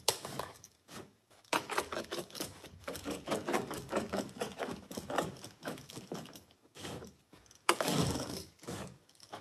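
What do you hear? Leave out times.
Utility knife trimming carpet along a wall.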